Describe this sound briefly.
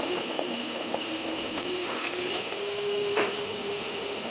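A thick tamarind-and-spice curry (kuzhambu) bubbling at a boil in a steel pot. A few short splashes come as pieces of fish are dropped in one by one.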